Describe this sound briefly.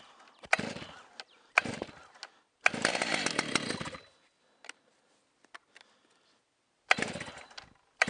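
Stihl MS 880 Magnum chainsaw, a 121.6 cc two-stroke, being pull-started. A series of short starter-cord pulls and sputters comes first.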